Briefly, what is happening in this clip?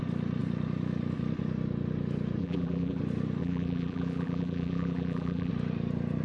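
Motorcycle engine idling steadily in traffic.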